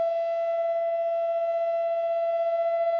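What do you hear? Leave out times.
Federal Signal Model 5B electromechanical fire siren sounding its test.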